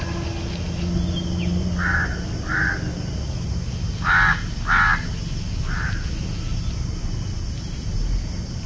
I made this field recording using GoPro Hero 7 Black in July 2020. It was recorded during the day around lunchtime in the jungles outside of Kuala Lumpur at the Selangor border